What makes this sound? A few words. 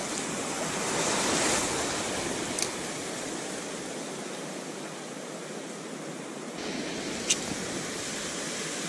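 ocean surf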